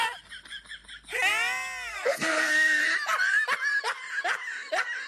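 A group of men laughing and yelling together: a long drawn-out shout about one and a half seconds in, then rapid, evenly repeated bursts of laughter.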